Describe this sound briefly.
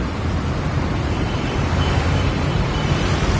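Steady low mechanical rumble in the background, swelling and easing.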